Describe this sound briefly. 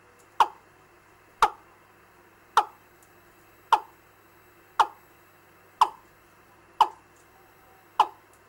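A recorded bird call played through a bird-trapping amplifier and loudspeaker.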